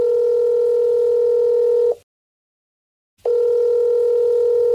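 Telephone ringback tone, the ringing heard by a caller waiting for an answer: a steady tone sounds for about two seconds, stops, and comes back about three and a half seconds in.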